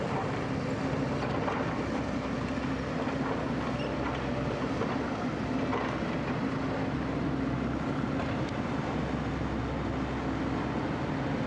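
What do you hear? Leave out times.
JCB JS220 crawler excavator working: its diesel engine runs steadily under load.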